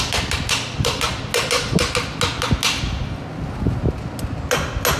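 Piston tapped down through a piston ring compressor into the cylinder bore of a Toyota Land Cruiser engine block with a hammer handle. It is a run of sharp metallic taps, about four a second with a slight ring, then a pause of a second or so, then steady taps again about three a second.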